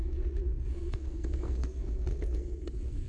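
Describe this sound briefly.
Wind buffeting a moving camera's microphone, with tyre noise rumbling over a dirt forest singletrack as a bike is ridden along it at speed, and scattered knocks from bumps in the trail.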